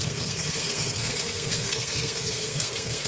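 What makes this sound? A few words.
frying food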